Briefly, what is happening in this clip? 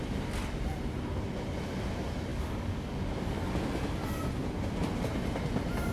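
A train running on the rails.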